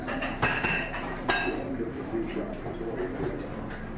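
Two sharp clinks of hard objects striking, each with a brief ringing, about a second apart in the first half, over background chatter.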